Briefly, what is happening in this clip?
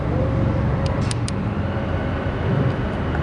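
Outdoor urban background noise.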